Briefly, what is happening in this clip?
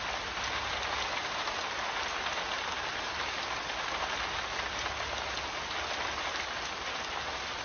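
Steady rain falling, an even, constant hiss of drops that neither builds nor eases.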